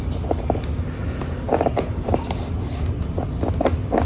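Plastic wrapping on a boxed card set being cut open: a scatter of faint, irregular small clicks and crinkles, bunched together about two seconds in.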